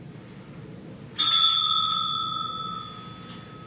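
A small bell struck once, ringing with a bright, clear tone that fades away over about two and a half seconds. It is typical of an altar bell rung at communion during Mass.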